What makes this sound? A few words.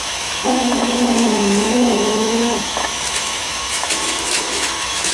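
kitten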